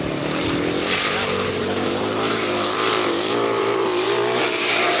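Grasstrack racing sidecar outfits' engines running hard as they race past, several engines sounding at once with their pitch rising and falling as they rev through the bends.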